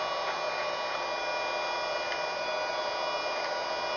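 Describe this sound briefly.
Mini USB vacuum cleaner's small motor running steadily: a whine made of several fixed tones over the hiss of the air being drawn through it.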